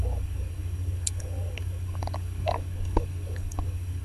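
ASMRtistry One lipstick being applied to the lips close to a microphone, with scattered soft lip and mouth clicks.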